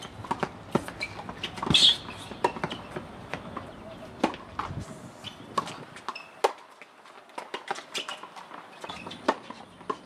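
Tennis balls being struck by rackets and bouncing on a hard court, sharp irregular pops from several rallies overlapping, with a brief high squeal about one and a half seconds in.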